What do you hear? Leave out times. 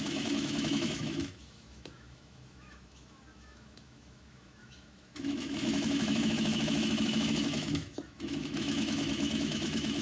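Sewing machine stitching a quarter-inch seam along a fabric strap, running in bursts.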